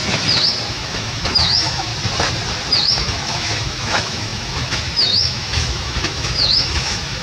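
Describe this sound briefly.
A bird chirping repeatedly.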